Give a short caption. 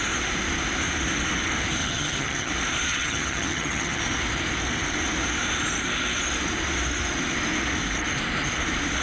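Jet ski engine and jet pump running steadily while under way, a constant rush with a thin high whine on top.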